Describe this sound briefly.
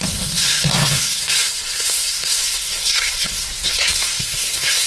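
Rice frying in a steel wok with a steady sizzle, while a metal spatula stirs and scrapes through it, clinking against the pan many times.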